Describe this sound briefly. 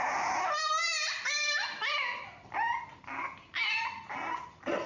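French bulldog puppy whining and yipping in a run of short, high-pitched cries.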